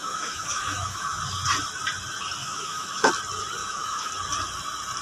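Pot of gravy simmering on a gas stove: a steady hiss with a few soft pops and clicks, the sharpest about three seconds in.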